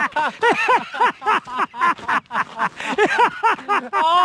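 Men laughing hard: a long, unbroken run of quick ha-ha pulses, several a second, rising into a higher, drawn-out laugh near the end.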